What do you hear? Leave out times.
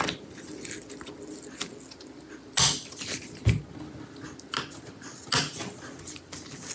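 Scattered small clicks and taps of a precision screwdriver and metal laptop parts being handled, with light rustling of nitrile gloves.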